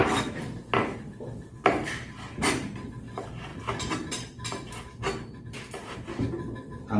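Kitchen knife chopping red chili on a cutting board: sharp, uneven knocks of the blade striking the board, about one a second. A brief pitched sound comes in near the end.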